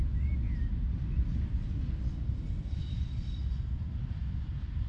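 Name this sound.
diesel train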